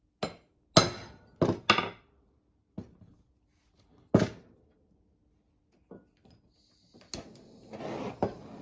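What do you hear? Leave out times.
Hammer striking a chisel against the pressed-on bearing locking ring of an axle shaft: sharp metallic blows, singly and in quick runs of two or three, to split and loosen the ring so the bearing can come off.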